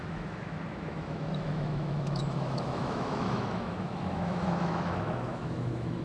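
A road vehicle driving past on the adjacent street, its engine hum and tyre noise growing louder to a peak about halfway through and then fading.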